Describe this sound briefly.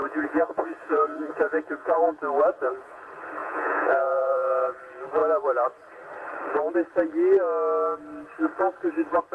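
Another station's voice received over a 27 MHz CB transceiver in upper sideband (SSB): continuous talking, thin and tinny, with no bass and no top.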